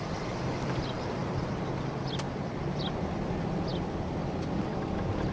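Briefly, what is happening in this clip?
Car driving, heard from inside the cabin: a steady hum of engine and road noise.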